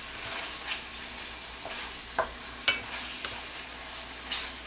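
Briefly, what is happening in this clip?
Oil tteokbokki (rice cakes) sizzling in oil in a frying pan while a wooden spatula stirs them. Frequent short scrapes and taps of the spatula on the pan break through the steady sizzle.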